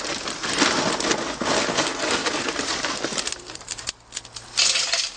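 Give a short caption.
Lump-wood charcoal being tipped into a metal chimney starter, the pieces clattering and crunching against each other over a continuous crackling hiss, with louder surges a few times.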